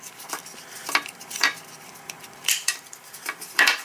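Light, irregular plastic clicks and taps from the pieces of a blown-apart .22 rotary rifle magazine, its red rotor and black housing, being handled and pulled apart on a tabletop. The sharpest clicks come near the end.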